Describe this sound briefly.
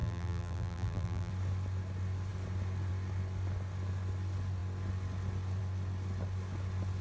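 Motorboat's outboard engine running steadily at speed while towing an inner tube, a constant low drone that holds the same pitch throughout.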